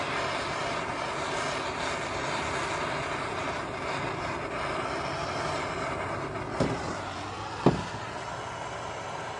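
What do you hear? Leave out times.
Hand-held gas torch burning with a steady hiss as its flame plays on a leather logger boot.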